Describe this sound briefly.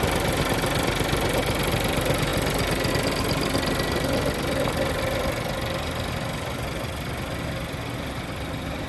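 Seat Leon FR's 1.4 TSI turbocharged four-cylinder petrol engine idling steadily, heard with the bonnet open.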